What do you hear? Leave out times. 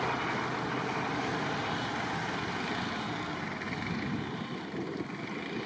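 Measuring tram car 5521 running along the track.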